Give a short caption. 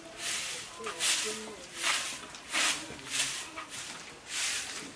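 Short grass hand broom sweeping a packed dirt yard.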